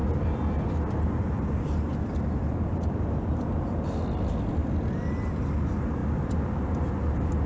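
Steady, loud cabin noise inside a jet airliner in cruise: the even rush of airflow over the fuselage and the jet engines' drone, with a deep rumble underneath.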